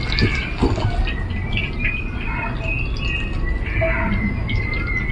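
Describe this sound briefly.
Small birds chirping repeatedly in short calls, over a steady background hiss.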